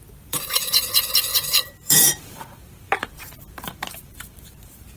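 A metal spoon clinking against a mixing bowl in a quick run of ringing taps, then one loud clank about two seconds in. A few light clicks follow as a small bottle is capped.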